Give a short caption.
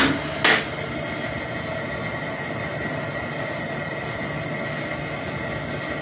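A kitchen knife cutting through a yellow yam and knocking on a ceramic plate.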